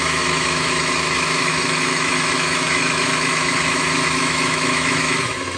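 Makita DJV181Z 18 V brushless cordless jigsaw running with no load, its blade stroking freely in the air with a steady mechanical hum. About five seconds in it slows and drops in pitch and level, as the speed dial is turned down toward the slow setting.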